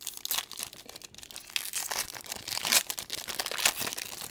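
A Topps Chrome trading-card pack wrapper being torn open and crinkled by hand, in a run of sharp crackles.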